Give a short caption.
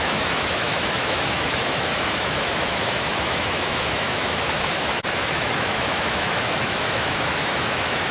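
Steady rush of a mountain stream and waterfall tumbling over rocks.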